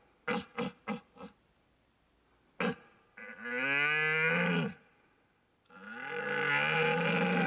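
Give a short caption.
Red deer stag roar imitated on a wooden tube deer call.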